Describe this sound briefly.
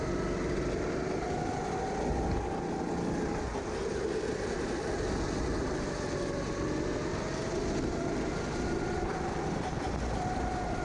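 Racing kart engine heard onboard at speed. Its pitch rises on the straights and drops into the corners over and over as the throttle is worked around the lap.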